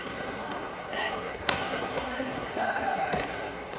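Badminton rally in a large, echoing sports hall: sharp racket strikes on the shuttlecock, the loudest about one and a half seconds in, with short shoe squeaks on the court floor and players' voices in the background.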